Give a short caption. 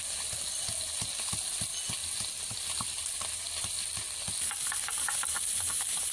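Stone pestle crushing ginger on a flat stone grinding slab (Bengali shil-nora).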